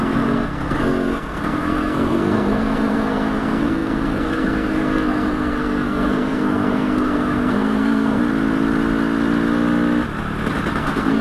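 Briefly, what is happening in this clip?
Trail motorcycle's engine pulling under load as it is ridden along a track, its pitch climbing and falling again and again, with brief dips where the throttle is closed or a gear is changed.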